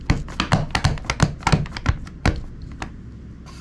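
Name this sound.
rubber stamp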